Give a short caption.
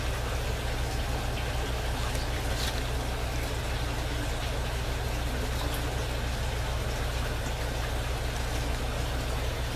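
Steady outdoor background of low hum and even hiss.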